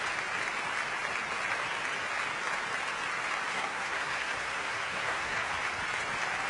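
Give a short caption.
Concert hall audience applauding steadily, a dense, even clapping that keeps going without a break.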